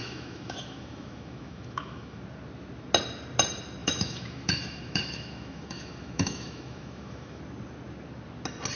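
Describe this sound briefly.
Metal spoon clinking and scraping against an amber glass bowl while food is scooped up: sharp ringing clinks in three runs, with short pauses between them.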